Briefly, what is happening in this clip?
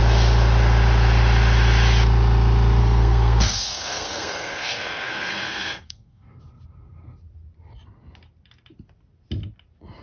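Airbrush spraying paint with a steady hiss while an air compressor runs with a low, even hum.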